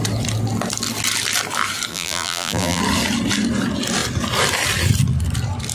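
Plastic courier pouch crinkling and rustling as it is cut open with scissors and a plastic brush-set packet is pulled out, over a low hum.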